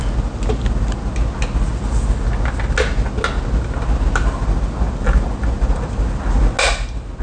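Plastic wall light-switch cover being pried off with a flat-head screwdriver: scattered small clicks and scrapes of the blade against the plastic, with two sharp snaps near the end as the cover comes loose.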